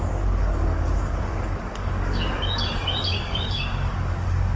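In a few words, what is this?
songbird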